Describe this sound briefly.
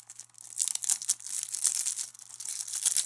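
Clear plastic shrink wrap being torn open and peeled off a DVD case.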